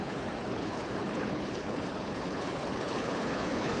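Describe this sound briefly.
Steady wind on the microphone over choppy river water washing and lapping.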